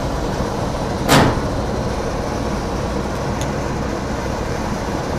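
Celsius MDH-158 industrial dehumidifier running steadily, its fan and compressor giving a constant hum and rush of air while it is still working up to full power. A single brief sharp noise comes about a second in.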